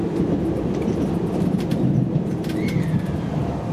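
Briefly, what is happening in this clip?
Inside the cabin of a JR Hokkaido 789 series electric limited express train running at speed: a steady rumble of wheels and motors on the track.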